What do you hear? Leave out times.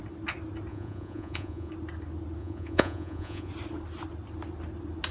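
Scattered light clicks and taps of a bike rack's mounting clamps being positioned on a car roof crossbar.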